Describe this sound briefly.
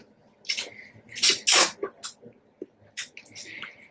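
Wet mouth sounds of a person eating juicy yellow mango.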